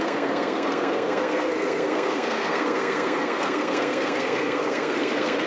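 Ride-on miniature railway train running along its track: a steady rolling rumble of small wheels on the rails.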